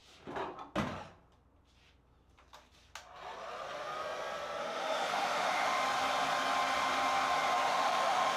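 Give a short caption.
Handheld Vidal Sassoon hair dryer blowing on a wet Pomeranian's coat.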